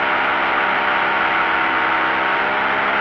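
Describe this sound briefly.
Paramotor's two-stroke engine and propeller running steadily in flight, the pitch sagging slightly a couple of times, over a steady rush of air.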